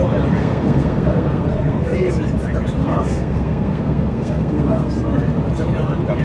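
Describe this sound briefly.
Passenger train running at speed, heard from inside the carriage: a steady low rumble of wheels on track with scattered light clicks, under indistinct voices.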